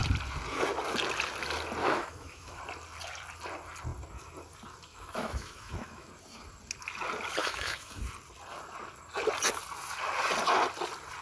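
Shallow muddy water splashing and sloshing around bare feet and legs wading through a ditch, in irregular bursts, loudest at the start and again in the last few seconds.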